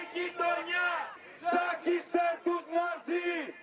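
Protest marchers shouting a rhythmic slogan chant in Greek, short shouted syllables in quick phrases with brief breaks between them.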